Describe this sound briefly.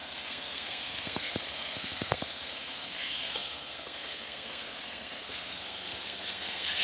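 Steady high-pitched buzzing of an insect chorus in outdoor ambience.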